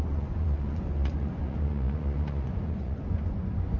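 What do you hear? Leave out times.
Steady low rumble of a road vehicle's engine and tyre noise while driving.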